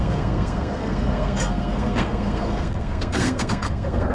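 Steady ship engine-room machinery noise with a constant low hum. A few sharp clicks come near the middle, and a quick run of metallic clicks and rattles about three and a half seconds in.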